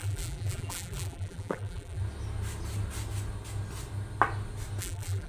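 Thin foil paper crinkling and rustling as it is handled, with a few light clicks, the sharpest about four and a half seconds in.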